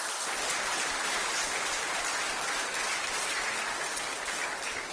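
Audience applauding, a loud, steady clapping.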